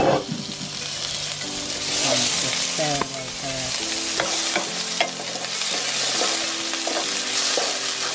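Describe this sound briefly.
Chopped onion, garlic and ginger sizzling in hot olive oil in a non-stick frying pan, stirred with a wooden spatula that scrapes and knocks against the pan many times.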